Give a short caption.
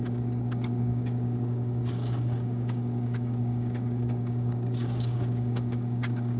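Benchtop drill press motor running steadily with a hum, broken by several short bursts of the bit cutting into the laminated wood pieces of the box.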